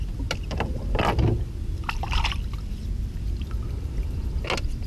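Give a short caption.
A bowfishing-shot snakehead being hauled in by hand at the side of a boat. There are about five sharp knocks against the boat.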